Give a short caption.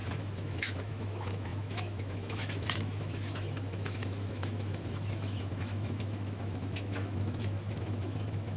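Clear adhesive tape being pulled off its roll and pressed onto a bicycle frame.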